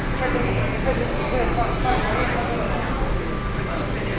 Huangpu District, Shanghai - L10( Shanghai Metro)
from East Nanjing Road Station to Yuyuan Garden Station, Binaural recording, Zoom H6+ Soundman OKM II